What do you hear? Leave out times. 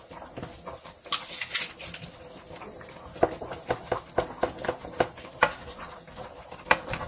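Coconut milk simmering in a frying pan, with many small irregular bubbling pops.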